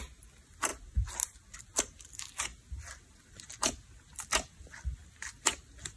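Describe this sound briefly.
Slime being kneaded and squeezed by hand, giving sharp, irregular clicks and pops as air pockets burst.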